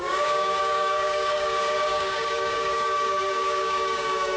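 Steam locomotive whistle blowing one long blast of several notes sounding together, sliding up slightly in pitch as it opens and trailing off at the end, heard from a passenger car of the train.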